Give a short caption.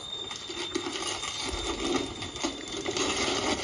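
Rustling, crinkling and small clicks of gifts being handled and unwrapped by hand, over a steady high-pitched whine.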